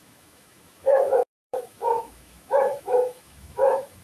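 A dog barking, about seven short barks, some in quick pairs, spread through the last three seconds.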